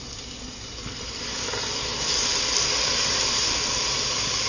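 Chopped tomatoes going into hot oil and sautéed onions in a pot, setting off a steady hissing sizzle that grows louder about two seconds in.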